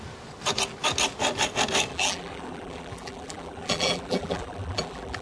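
Table knife sawing back and forth through steak on a metal sizzle plate: a quick run of about eight scraping strokes, then a shorter burst a couple of seconds later, with a few light clinks of cutlery.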